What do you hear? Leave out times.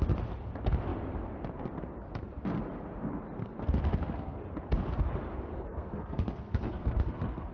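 Fireworks display: a rapid, irregular series of bangs from bursting shells with crackle between them.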